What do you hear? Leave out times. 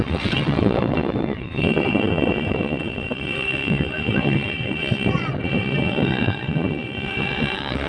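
A car driving along a road, its road and wind noise coming in through the open window.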